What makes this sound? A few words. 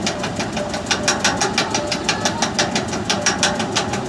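motor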